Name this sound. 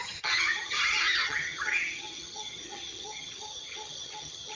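birds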